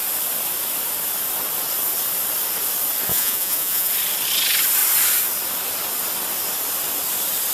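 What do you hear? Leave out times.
Water jet from a 3000 psi pressure washer spraying onto a plastic chair.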